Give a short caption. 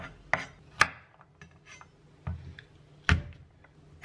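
Chef's knife chopping on a wooden cutting board as an onion is diced.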